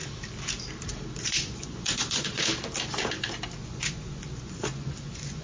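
A run of short, sharp clicks and taps of pens being handled on a desk: capped, put down and picked up, clustered about one and a half to two and a half seconds in, over a steady low hum.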